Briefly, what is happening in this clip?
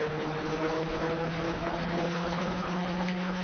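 Racing kart engine heard on board at speed, its pitch climbing slowly and steadily as the kart accelerates.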